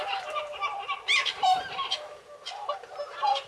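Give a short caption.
Whooper swans calling in a flock, many short bugling honks overlapping at irregular intervals, with gulls' higher cries among them.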